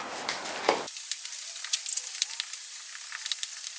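A freshly cast aluminium flywheel, still very hot, being dug out of its sand mould with pliers. There is a faint hiss with scattered crackles and small ticks as the sand is broken away from the metal, and one knock about a second in.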